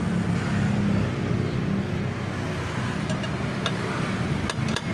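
A steady low machine hum, joined from about three seconds in by a few sharp, light metal taps. The taps come as a welded rod is worked to knock a stuck inner bearing out of a scooter's final-drive case.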